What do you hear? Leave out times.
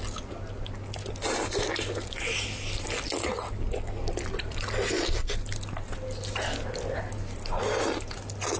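A person biting and chewing big mouthfuls of roasted beef rib meat.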